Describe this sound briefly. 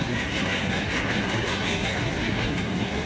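Diesel-hauled freight train rolling past, with its wheels clicking over the rail joints under a steady rumble of locomotive engines and cars.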